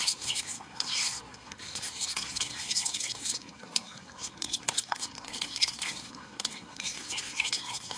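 A spoon stirring yogurt with hot water, with quick, irregular clinks and scrapes against the container, whisking it smooth so no lumps remain.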